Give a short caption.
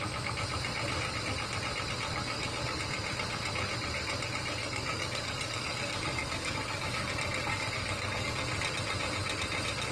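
Ryobi 18-volt cordless drill running steadily at part trigger, spinning a rusted 5/16-inch carriage bolt against a hand-held hacksaw blade. The motor and gearbox whine and the blade rasps through the bolt's threads.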